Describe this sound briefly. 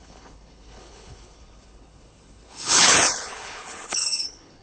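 Skyrocket launch: a fuse-and-motor hiss that fades early.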